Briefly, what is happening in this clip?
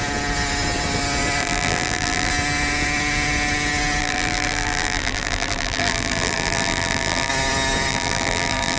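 Generic Trigger SM 50's 50cc two-stroke engine running at a steady high-pitched note under way through an aftermarket exhaust and header.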